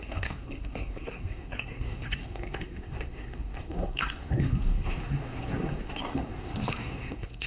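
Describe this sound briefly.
Close-miked chewing of a mouthful of jambalaya: wet mouth clicks.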